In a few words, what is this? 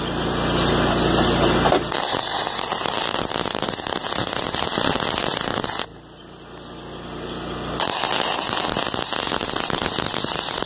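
welding arc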